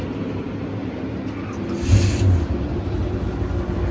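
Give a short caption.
Super stock race car's V8 engine heard from inside the cockpit.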